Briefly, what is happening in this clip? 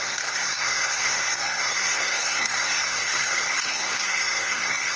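Audience applauding, a dense steady clatter of clapping.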